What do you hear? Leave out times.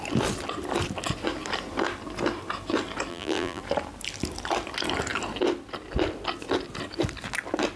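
Close-miked eating: crisp crunching bites and chewing of raw vegetables, a dense run of crackly crunches.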